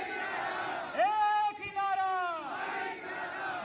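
A call-and-response slogan chant: a man shouts a slogan through a microphone and loudspeakers, and the crowd shouts back in between. One long amplified shout comes about a second in, the crowd answers, and the next shout starts near the end.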